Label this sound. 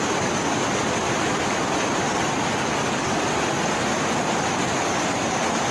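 stream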